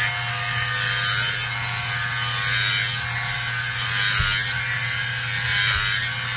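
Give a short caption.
Electric hair clippers buzzing steadily while cutting very short hair close to the scalp, the buzz growing louder and softer by turns as they move over the head.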